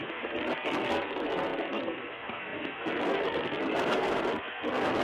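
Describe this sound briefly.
Steady rushing noise of firefighters' hoses spraying water on a burning car.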